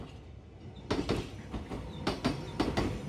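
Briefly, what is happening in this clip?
Kintetsu two-car electric train passing over a level crossing.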